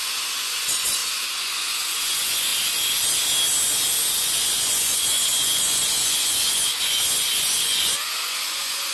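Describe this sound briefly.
Handheld angle grinder's abrasive disc grinding the edge of a leaf-spring steel knife blank: a continuous, harsh hiss over a faint motor whine, its loudness dipping briefly now and then.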